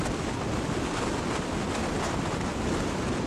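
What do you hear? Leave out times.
Heavy wind rush buffeting the microphone over road and traffic noise from a moving vehicle, swelling and easing.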